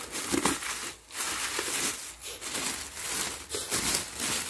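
Plastic bag crinkling and rustling in irregular crackles as sandy soil is scooped out of it by hand and put into a cut-off plastic bottle.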